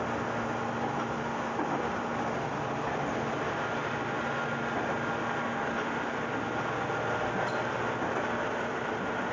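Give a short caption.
Meitetsu 6000 series resistor-controlled electric train running at a steady speed: a continuous rumble of wheels on rail with a faint steady hum from the running gear.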